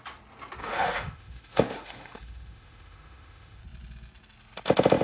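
Die-cast toy monster truck released down a plastic playset drop track: a rush of rattling ending in a sharp clack about two seconds in, then, after a quieter stretch, a fast clattering rattle near the end as the run is shown again.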